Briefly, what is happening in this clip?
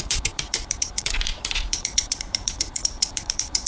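Small plastic parts of a Flame Toys Optimus Prime model kit clicking and tapping as they are cut from the runner with a hobby knife and fitted together.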